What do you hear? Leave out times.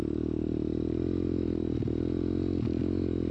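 Pit bike's small single-cylinder four-stroke engine running loud under way, its pitch dipping briefly several times and rising and falling a little more as the throttle is worked, with some rattling from the bike.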